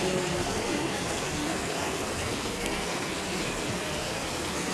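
Waterfall pouring over rocks, a steady even rush of water.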